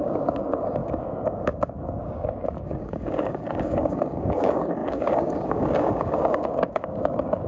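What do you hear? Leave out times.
Skateboard wheels rolling along a concrete sidewalk, a continuous gritty rumble broken by sharp clicks here and there.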